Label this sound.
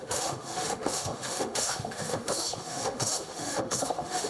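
hand plane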